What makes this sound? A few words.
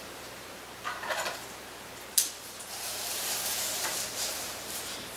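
handling noise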